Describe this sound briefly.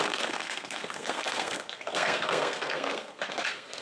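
Clear plastic parts bags crinkling and rustling in irregular bursts as they are handled and shifted in a cardboard box.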